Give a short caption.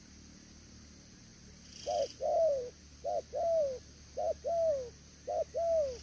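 Spotted dove cooing.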